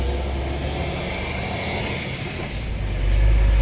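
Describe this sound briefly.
Articulated truck's engine and road noise heard inside the cab as it drives off, with a heavy low rumble that swells and eases several times and an engine note that rises repeatedly as it pulls away.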